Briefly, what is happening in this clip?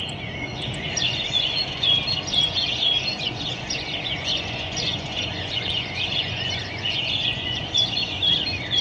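Many small birds chirping and twittering in a dense, continuous chorus.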